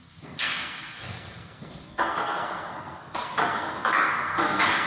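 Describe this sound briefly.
Table tennis ball clicking off the table and the players' bats, each click trailing a short echo.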